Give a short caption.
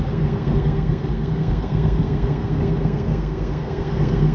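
Steady wind rushing over a bike-mounted camera's microphone, with road and tyre rumble, from a road bike riding at about 40 km/h. A steady low hum runs underneath.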